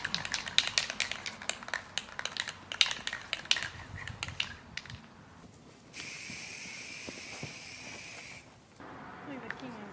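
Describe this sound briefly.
Aerosol can of inverted marking paint spraying onto grass in one long hiss.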